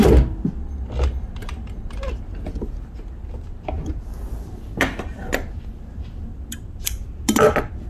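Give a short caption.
Juki DDL-8700H industrial lockstitch sewing machine running at steady high speed through several layers of fleece.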